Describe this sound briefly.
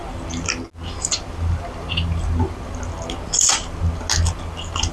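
Close-miked chewing of boiled chicken: quiet, irregular wet smacks and clicks of the mouth and lips.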